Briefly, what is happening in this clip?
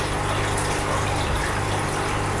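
Aquarium water circulation running: a steady rush of moving water with a low, even hum underneath.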